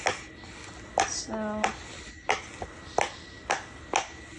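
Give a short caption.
Silicone push-pop fidget toy being popped bubble by bubble with a finger.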